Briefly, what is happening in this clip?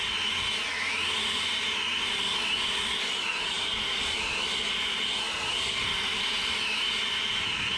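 EGO POWER+ 650 CFM battery-powered leaf blower running at high speed, a steady rush of air under a high electric fan whine that dips briefly in pitch again and again.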